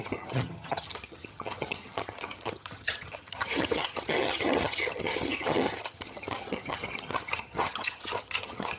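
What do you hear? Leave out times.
Close-miked eating: steady wet chewing of pork bulgogi wrapped in lettuce leaves with kimchi.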